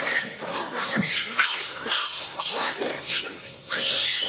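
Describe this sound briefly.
Young macaque screaming over and over in distress as adult macaques hold it down, in quick, irregular, high-pitched cries.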